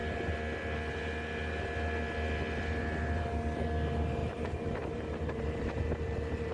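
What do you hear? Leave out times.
A boat's engine running steadily with a constant low drone and a few steady humming tones, mixed with the rush of water and wind on the microphone.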